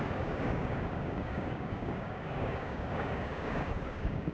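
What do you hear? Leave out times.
Water pouring over a low river weir.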